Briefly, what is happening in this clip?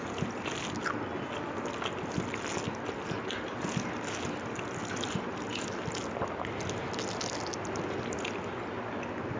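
Close-up eating sounds of a person chewing mouthfuls of rice and curry, with many small sharp clicks and smacks over a steady background noise.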